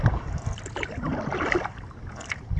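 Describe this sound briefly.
Kayak paddle strokes.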